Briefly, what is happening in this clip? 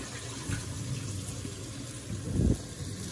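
Water running from a kitchen tap to fill a vessel.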